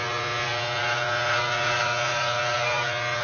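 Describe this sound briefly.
Corded electric dog clippers buzzing steadily as they are run over chest hair: a constant low hum with many overtones.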